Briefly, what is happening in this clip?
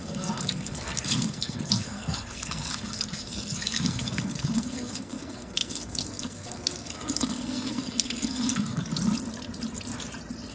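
Small paintbrush scrubbing a model locomotive chassis with dish soap.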